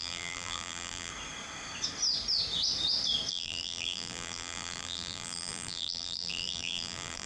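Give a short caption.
A songbird singing.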